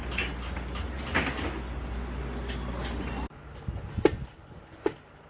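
Construction-site machinery running with a steady low rumble and scattered metallic clinks. The rumble cuts off abruptly partway through, and three sharp metal knocks follow, about a second apart.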